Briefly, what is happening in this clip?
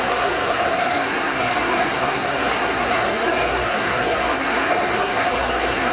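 Inground pool pump's motor running steadily with a constant whine over a rushing hiss, while it is being primed and draws the trapped air in from the main drain line a little at a time.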